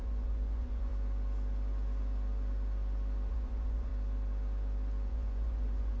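Steady low electrical hum, like mains hum, with a stack of even overtones and a faint hiss over it. It holds unchanged throughout.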